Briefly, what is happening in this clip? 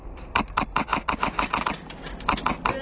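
Rapid airsoft gunfire.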